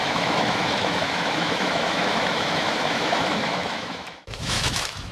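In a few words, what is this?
creek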